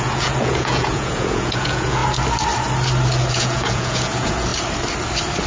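Flathead screwdriver turning the screw of a hose clamp on a water pump hose, giving scattered light metallic clicks at uneven intervals.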